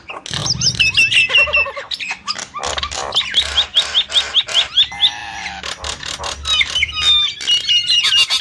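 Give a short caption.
Javan myna calls in a dense, continuous chatter of harsh squawks, whistled notes and rapid clicking runs, mostly high-pitched, with no pause.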